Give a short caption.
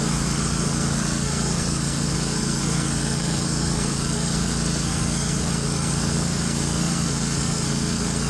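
Woodmizer LT15 Go bandsaw mill's gas engine running steadily under load while the band blade saws a board off an oak cant, one long continuous cutting pass.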